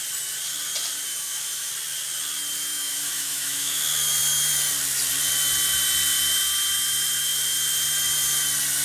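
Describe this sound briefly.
Traxxas DR-1 coaxial RC helicopter's electric motors and rotors whining steadily in flight, the pitch wavering slightly.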